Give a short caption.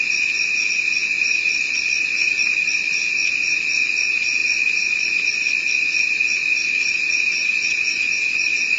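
Night insects chirping steadily: a continuous high trill with a rapid, regular pulsing chirp above it.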